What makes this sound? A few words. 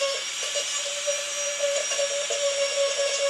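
micro motor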